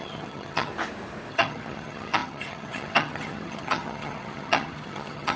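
Backyard railroad crossing signal clicking as its gate arm rises, a sharp tick about every three-quarters of a second, some of them doubled.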